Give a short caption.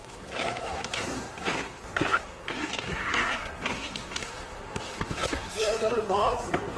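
Indistinct voices talking on and off, among short hisses of aerosol spray paint cans and scuffing sounds.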